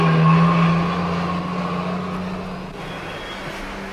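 Steady engine hum of a passing motor vehicle, loudest about half a second in and fading away over the next two seconds.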